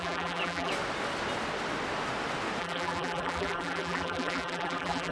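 Steady hiss of outdoor hillside ambience, with a few faint, brief high chirps scattered through it.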